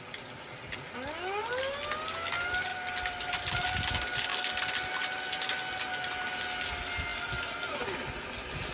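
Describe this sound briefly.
Bouncy house blower forcing air through a clogged dryer vent line.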